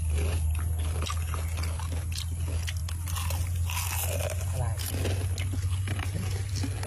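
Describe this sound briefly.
Someone biting and chewing crunchy fried leaves, with many small irregular crunches.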